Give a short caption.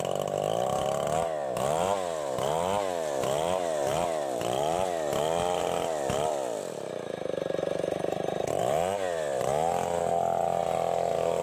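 Large two-stroke STIHL chainsaw ripping lengthwise along a coconut-palm log.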